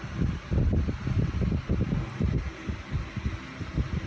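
Irregular low rumbling and thumping of handling noise on a phone's microphone as the phone is moved about.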